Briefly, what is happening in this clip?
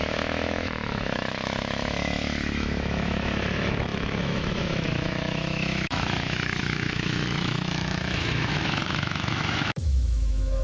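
Classic motorcycle engines running, revving and pulling away one after another, with voices in the background.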